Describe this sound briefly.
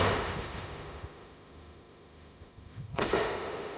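Firework fired from a steel mortar tube.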